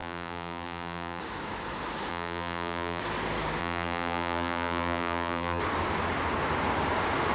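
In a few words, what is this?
tram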